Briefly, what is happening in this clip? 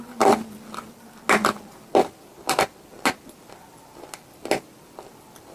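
Close-miked crunching and chewing of baked-clay crumbs coated in white khadi chalk paste.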